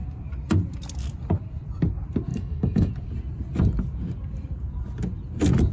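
Irregular metallic clicks and clinks as a long torque wrench and its socket are repositioned onto a fitting on a fuel pump flange. The sharpest clink comes about half a second in, and a short cluster of knocks comes near the end.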